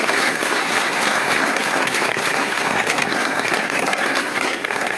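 Crowd applauding, many hands clapping at once at the end of a dance.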